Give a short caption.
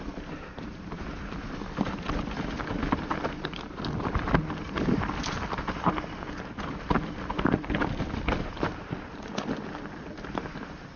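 Electric mountain bike riding over a rough rocky trail: tyres rolling on stones with frequent sharp knocks and rattles from the bike, and wind rushing over the microphone.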